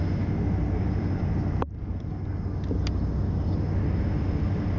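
Steady rumble inside the cabin of a Boeing 747-400 taxiing, its engines at low taxi power, with a faint steady whine over it. The sound breaks off sharply and dips for a moment about two seconds in.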